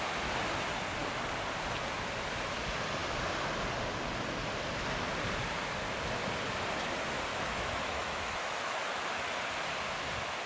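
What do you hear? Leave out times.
Giant Geyser in full eruption: a steady, unbroken rush of its water column jetting and the spray falling back.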